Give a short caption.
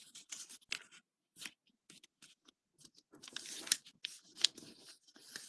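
A sheet of origami paper handled and folded by hand: crisp rustles and crackles in short bursts with pauses, as the paper is folded over, slid on the table and its creases pressed flat.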